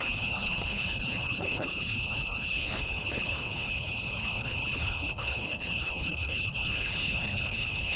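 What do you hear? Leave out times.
Steady, high-pitched insect chirring, with a few sharp knocks of a kitchen knife against a wooden chopping board as raw pork belly is cut.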